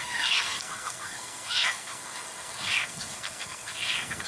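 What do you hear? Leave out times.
Laughing kookaburra calling. A few short sharp single notes come first.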